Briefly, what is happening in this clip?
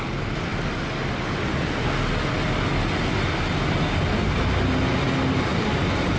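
Double-decker buses pulling away and passing on a wet road: engines running under a steady hiss of tyres and traffic.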